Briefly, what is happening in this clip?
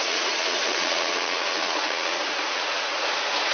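Hornby OO gauge live steam locomotive running on its track.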